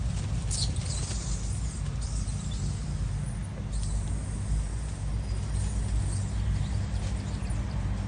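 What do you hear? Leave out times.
Dry leaf litter crackling and rustling in short scattered bursts as monkeys move and scuffle over it, over a steady low rumble.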